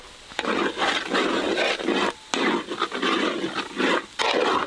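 A long metal ladle stirring thick semolina kesari with jackfruit pieces in a large metal pot, scraping in loud repeated strokes with brief pauses.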